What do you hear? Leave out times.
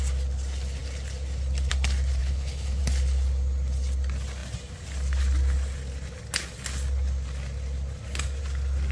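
Vegetables being picked and handled by hand: scattered sharp snaps, tears and crinkles of stems and leaves over a steady low rumble.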